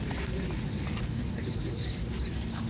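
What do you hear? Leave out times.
Outdoor background with a steady low rumble, faint high bird chirps and scattered light clicks.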